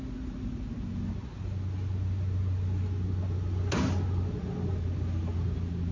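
A low steady hum, with one sharp knock about four seconds in.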